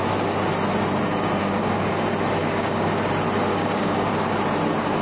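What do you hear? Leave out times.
Steady, loud machinery noise of a power-plant turbine hall: a constant low hum with a high hiss over it, and no single event standing out.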